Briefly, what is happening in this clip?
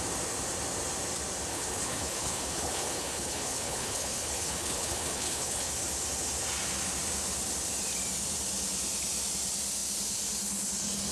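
Diesel-electric freight locomotive running slowly past at close range, its engine giving a steady drone.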